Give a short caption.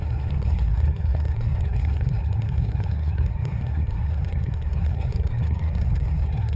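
Cummins diesel pickup engine running low and steady at slow speed near idle, heard from a hood-mounted camera.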